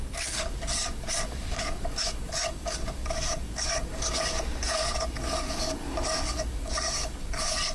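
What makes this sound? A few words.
suppressor threads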